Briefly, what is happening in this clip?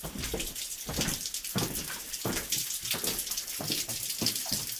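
Water trickling and splashing down the rock into a drainage channel in a mine gallery.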